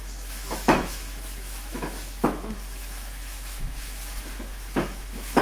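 Soft knocks and thumps, about six, from hands striking together and against the body while signing, the loudest about half a second in and near the end, over a steady low electrical hum.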